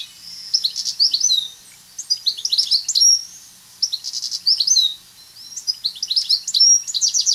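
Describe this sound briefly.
A male European goldfinch singing.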